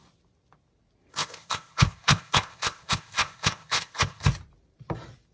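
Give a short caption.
Kitchen knife mincing green peppers on a wooden cutting board.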